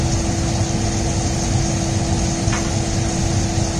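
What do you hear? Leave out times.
Sliced kebab meat and tomato sizzling in a stainless steel frying pan over a steady hum.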